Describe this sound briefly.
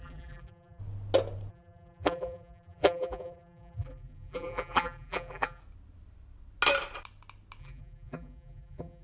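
Handling noises of a hookah and a shisha tobacco jar: scattered short clicks and knocks of glass and plastic.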